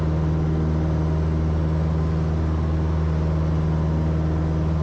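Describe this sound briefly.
Cessna 172's piston engine and propeller running steadily at takeoff power, heard inside the cabin, through the takeoff roll, liftoff and climb-out.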